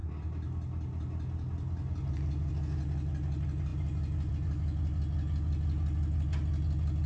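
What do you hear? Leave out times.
Vintage Ford pickup's engine running at a steady idle.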